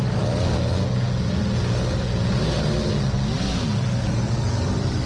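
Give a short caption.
Demolition derby car's engine running hard, heard from inside the stripped cab, loud and steady.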